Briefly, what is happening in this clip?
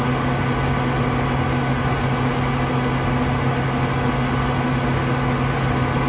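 Steady whir and hum of a running desktop computer's cooling fans, with a strong low steady tone under an even rushing noise and no change in pace.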